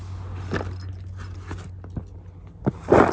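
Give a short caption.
Footsteps and gear-handling noises: scattered light clicks and scuffs.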